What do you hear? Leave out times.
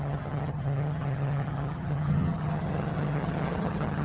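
Car driving on a city street: a steady low engine hum over tyre and road noise.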